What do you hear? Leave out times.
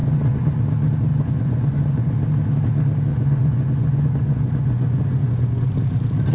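Snowmobile engine idling steadily.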